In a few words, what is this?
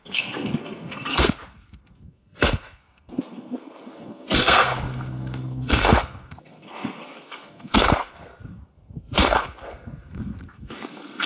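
shotgun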